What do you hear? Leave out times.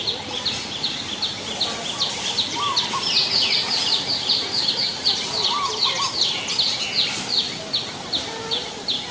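Outdoor wildlife ambience.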